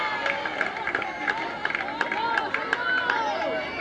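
Many voices of softball spectators and players shouting and cheering over one another during a play, with scattered sharp claps.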